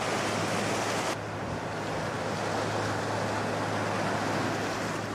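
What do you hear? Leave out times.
Ocean surf breaking and washing up a sandy beach, with wind rumbling on the microphone. The sound changes abruptly several times, at cuts in the recording.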